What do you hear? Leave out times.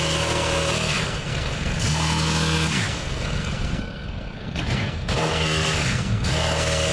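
Gas-powered pole hedge trimmer running at high throttle, its small engine steady.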